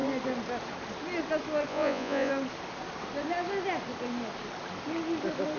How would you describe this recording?
so called holy St. Jonas spring and local peoples taking it's water